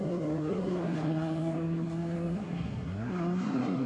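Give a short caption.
Ford Focus RS Mk1's turbocharged four-cylinder engine driven hard, its pitch climbing and dropping again and again through gear changes and lifts, with tyres squealing in the corners.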